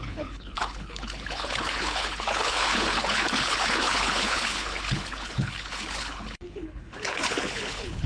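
Salmon thrashing at the surface of a farm pen, with water splashing and churning in a dense wash that builds and breaks off briefly before a second burst of splashing. Two dull thumps come close together midway.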